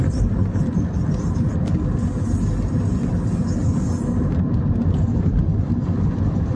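Steady low rumble of a car driving on a wet road, as heard inside the cabin: engine and tyre noise.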